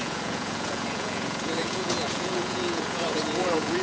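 Indistinct voices talking over a steady, dense engine-like running noise, with one sharp click right at the start.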